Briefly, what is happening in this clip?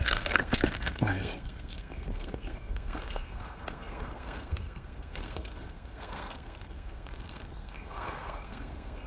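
Handling of fishing gear while unhooking a bass: scattered sharp metallic clicks and rattles from the lip-grip and lure.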